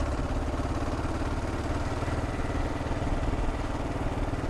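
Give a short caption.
Kawasaki KLR650 single-cylinder motorcycle engine running at low town speed.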